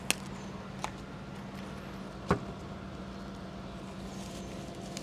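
A steady low hum, with a few short sharp clicks and taps scattered through it, the clearest about a third of half a second in and again about two seconds in.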